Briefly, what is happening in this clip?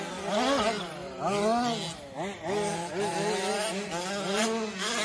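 Several 1/5-scale RC trucks' small two-stroke petrol engines running at once, revving up and dropping back again and again as the trucks race around a dirt track.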